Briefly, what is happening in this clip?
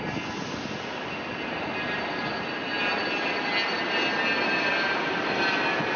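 Cessna Citation Latitude business jet's twin Pratt & Whitney Canada PW306D1 turbofans at climb power just after takeoff.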